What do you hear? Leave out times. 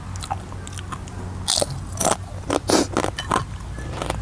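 Close chewing and crunching of crispy fried danggit (dried rabbitfish) eaten by hand.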